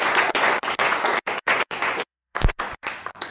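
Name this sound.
applause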